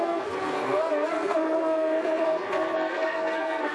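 Radio-controlled racing boats running at speed, their small high-revving engines giving a steady, high-pitched whine. The whine shifts slightly in pitch and dips briefly near the end.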